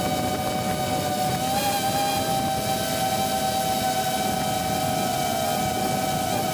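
Electric motors and propellers of a 3-inch FPV racing drone whining steadily in flight, heard from the drone itself, over a hiss of rushing air; the pitch rises a little about one and a half seconds in as the throttle changes.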